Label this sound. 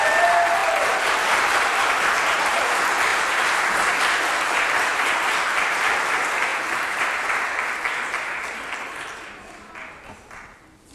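audience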